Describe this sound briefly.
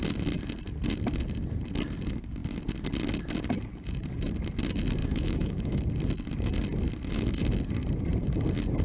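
Mountain bike riding down a dirt singletrack: tyres rolling over dirt and roots, the bike and camera rattling with many small knocks over bumps, and wind buffeting the microphone.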